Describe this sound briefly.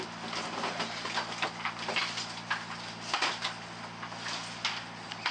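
A steady low machine hum under irregular crackling and rustling from handling fish and packing material at the tubs and foil-lined fish boxes.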